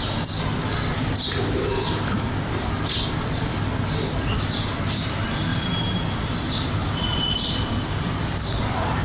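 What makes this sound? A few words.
bird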